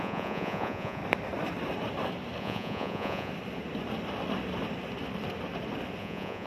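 Steady low rumble of a ship's engine with wind buffeting the microphone, and a single sharp click about a second in.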